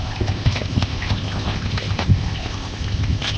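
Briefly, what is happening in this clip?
Wind rumbling on the microphone over water lapping at a shallow lake edge, with many small clicks and splashes in the water.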